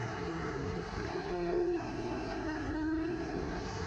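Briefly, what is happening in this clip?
Winged 600cc micro sprint car's motorcycle engine running at high revs, heard from the cockpit.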